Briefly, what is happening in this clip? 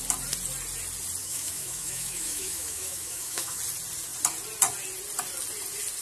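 Marinated pork chops sizzling on a wire rack over an electric grill, with a steady hiss and occasional sharp pops of spitting fat.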